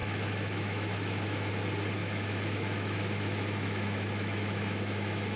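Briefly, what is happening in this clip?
Propeller aircraft in level flight, heard inside the cabin: a steady engine and propeller drone with a strong low hum and a fainter tone an octave above it, unchanging throughout.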